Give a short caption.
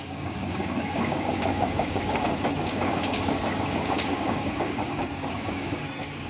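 Kobelco SK380XD LC excavator's diesel engine running steadily while its hydraulics lift and swing the boom and bucket in a function check after hydraulic work.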